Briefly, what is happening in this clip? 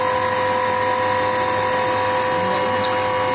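A steady electrical hum with a couple of high, unchanging whining tones, and faint scattered clicks of someone eating with his fingers.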